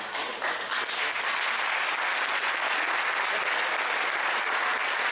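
Audience applauding, a few separate claps at first, then steady dense clapping.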